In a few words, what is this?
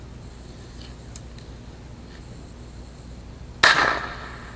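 firework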